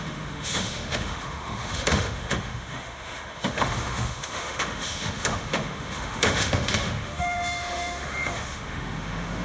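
Garbage truck with a Curotto-Can automated arm running at the curb while the arm handles a cart, with a series of sharp clanks and knocks. A steady beep sounds for about a second partway through, and near the end the engine revs up with a rising note as the truck pulls away.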